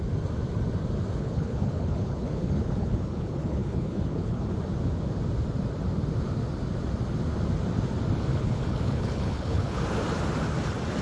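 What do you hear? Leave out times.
Ocean surf washing and foaming over the sand, with a low rumble of wind on the microphone.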